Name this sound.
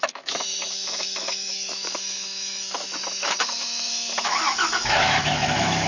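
truck engine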